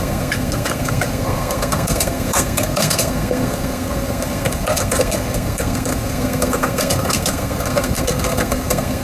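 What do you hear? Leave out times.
Typing on a Microsoft Sculpt Ergonomic Keyboard: quiet key clicks in short, irregular runs, with pauses between the runs.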